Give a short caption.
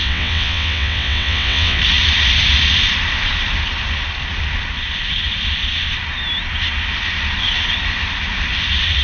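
Wind rushing over the microphone during a speedflying flight.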